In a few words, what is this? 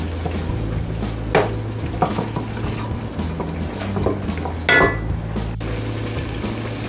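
sautéing vegetables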